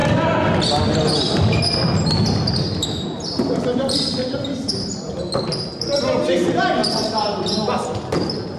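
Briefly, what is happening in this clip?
Basketball being dribbled on a hardwood gym floor during live play, repeated bounces echoing in a large hall, with voices calling out over the game.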